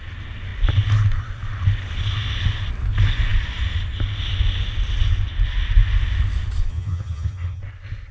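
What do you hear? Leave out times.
Skis sliding and scraping over packed snow in a steady hiss, with wind buffeting the microphone in a low rumble.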